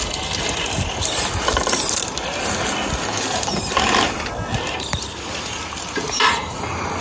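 Traxxas TRX-4 scale crawler's geared drivetrain running faintly as it crawls over rock. A few short crackles come around two and four seconds in, and the loudest about six and a half seconds in.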